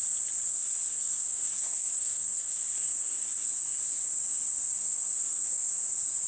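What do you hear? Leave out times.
Loud, dense insect chorus.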